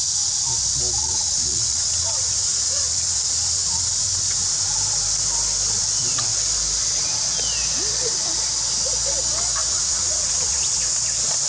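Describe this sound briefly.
Steady, high-pitched drone of an insect chorus in the surrounding forest.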